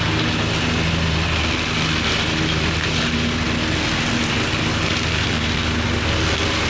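Scag Cheetah commercial zero-turn mower running at a steady, unchanging pitch while cutting tall, thick grass, the engine note under a broad hiss.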